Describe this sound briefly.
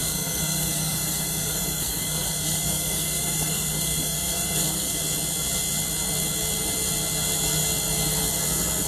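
A small ultrasonic cleaner and a small liquid-circulation pump running together: a steady hum with several high steady tones over a hiss.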